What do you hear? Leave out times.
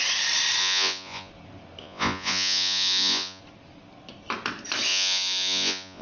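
Cordless drill-driver backing out the four screws of an electric scooter's rear foot-pedal cover plate.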